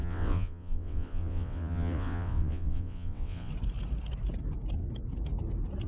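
Fast-forwarded audio of a skating ride: a steady low rumble of wind and rolling with many quick irregular clicks and ticks, and a brief pitched hum about one and a half seconds in.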